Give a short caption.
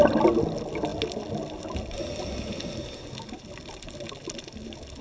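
Scuba diver's exhaled bubbles heard underwater.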